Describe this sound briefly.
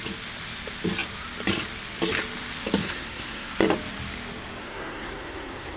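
Food sizzling in hot oil while it is stirred. Sharp knocks and scrapes of a utensil against the pan come in clusters, between stretches of steady sizzle.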